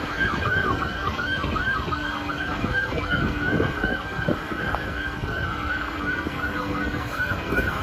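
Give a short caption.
Emergency vehicle sirens alternating between a slow rising and falling wail and a fast yelp.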